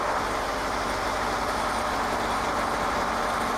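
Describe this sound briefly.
Chainsaw idling.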